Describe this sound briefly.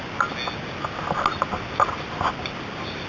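Rustling, scraping and scattered knocks and clicks of gear being handled, as life jackets are taken down and pulled on. The handling comes in two busier stretches with quieter gaps between.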